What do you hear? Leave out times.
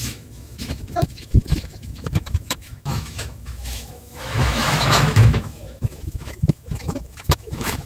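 Dry clothes being handled and folded on a wooden table.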